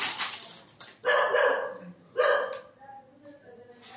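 A dog barking twice, two short barks about a second apart, after the rustle of cloth and plastic being handled fades out.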